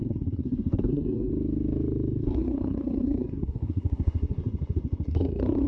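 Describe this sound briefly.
Yamaha Grizzly 700 quad's single-cylinder four-stroke engine running under load, its revs rising and falling as it climbs a rough dirt track, with some clatter from the bike over the bumps.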